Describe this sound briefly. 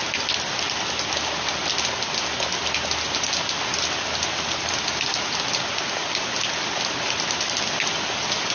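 Steady rain falling on plant leaves: an even hiss with many separate drops ticking on the leaves.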